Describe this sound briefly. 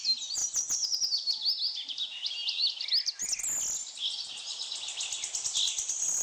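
Forest birds chirping and calling continuously in many short, quick notes, over a high steady insect buzz that swells and fades.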